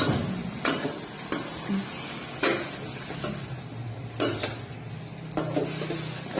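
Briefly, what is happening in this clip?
Stir-frying water spinach in a wok.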